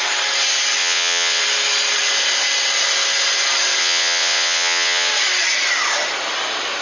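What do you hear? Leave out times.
Festool TS55R plunge-cut track saw, fitted with a rip blade, running at full speed through a 20 mm board along its guide rail.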